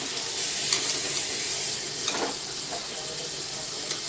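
Batter-coated potato pieces deep-frying in hot oil in a kadai, with a steady sizzle of bubbling oil and a few light clicks as a steel slotted spoon works the pieces.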